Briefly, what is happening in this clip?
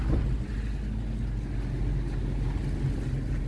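Car engine and tyre noise inside the cabin while climbing a steep mountain road.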